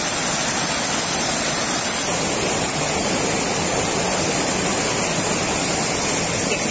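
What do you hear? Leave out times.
Water cascading steadily over rocks in a small waterfall and stream, a continuous rushing.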